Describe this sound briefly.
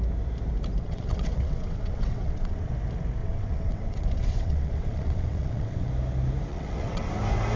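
Car engine and tyre noise heard from inside the cabin as the car pulls uphill through a tight hairpin bend, the engine note shifting as it goes.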